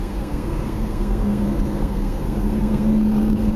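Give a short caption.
A moving car's steady engine and road noise heard from inside the cabin: a low, even rumble with a faint hum.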